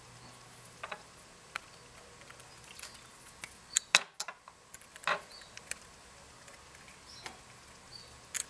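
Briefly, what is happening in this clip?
Scattered small metal clicks and clinks of a screwdriver and the small cover screws being worked out of the diaphragm cover of a Brosol 2E carburettor.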